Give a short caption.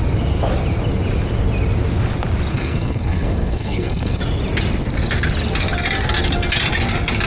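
Rural outdoor ambience.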